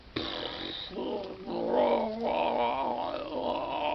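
A man's wordless, drawn-out vocal exclamation. It starts about half a second in and runs on without a break, with a wavering pitch.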